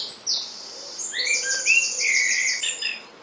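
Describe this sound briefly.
A bird singing loudly in two bursts.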